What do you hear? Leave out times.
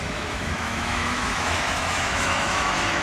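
Twin jet engines of a Boeing 777-200ER airliner at takeoff power as it climbs out.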